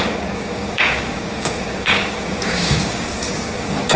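Snooker cue striking the cue ball, followed by sharp clicks of the balls colliding: about five clicks spread over the few seconds, the first two the loudest.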